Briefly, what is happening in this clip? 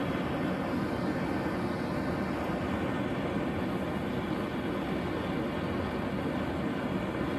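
Hand-held propane torch flame burning steadily against an anvil foot, heating a nail red hot.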